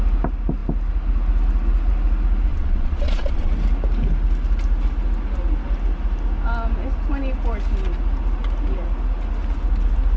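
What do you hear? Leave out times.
Car engine idling, a steady low rumble heard inside the cabin, with a few clicks and rustles of plastic packaging being handled.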